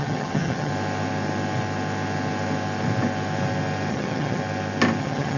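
Steady low electrical hum from a switched-on guitar amplifier with an electric guitar plugged in, sitting idle, with a soft thump about half a second in and a short click about four and a half seconds in.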